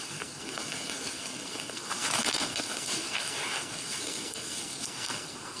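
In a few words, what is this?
parrot wings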